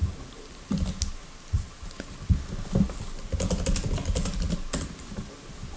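Keystrokes on a computer keyboard, typing a terminal command: scattered taps at first, then a quicker run of keys about three and a half to five seconds in.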